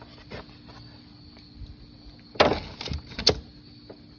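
Sharp clicks and knocks of tools and parts being handled under a van's hood, mostly in a cluster about two and a half to three and a half seconds in.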